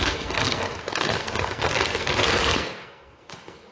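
Clear plastic bag crinkling and rustling as a pistol is pulled out of it, dying away about two and a half seconds in.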